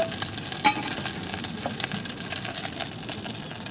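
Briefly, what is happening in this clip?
Food sizzling and frying in a blackened pot over a wood fire, stirred with a metal ladle: a steady sizzle with many short scrapes and clinks of the ladle against the pot.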